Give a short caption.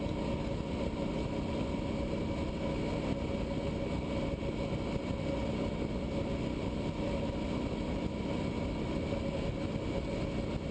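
Cruiser motorcycle engine running at a steady highway cruise, mixed with rushing wind noise on the camera microphone; the sound stays level with no change in pitch.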